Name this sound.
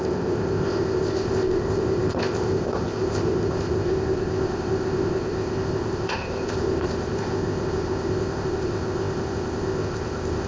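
spoon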